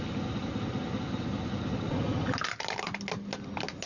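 Plastic toy trucks cracking under a car tyre: after a low steady rumble, a quick run of sharp snaps and cracks starts about two and a half seconds in and goes on to the end.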